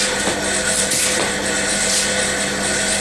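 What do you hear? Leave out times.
Steady electrical hum over an even hiss.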